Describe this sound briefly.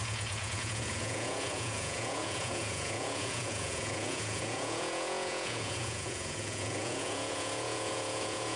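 Suzuki GS500 air-cooled parallel-twin engine, freshly assembled from parts of four engines, being started for the first time. A loud, steady mechanical sound comes on suddenly and runs on, with voices faintly beneath it.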